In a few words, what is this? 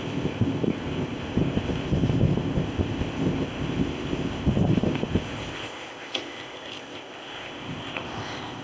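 wind noise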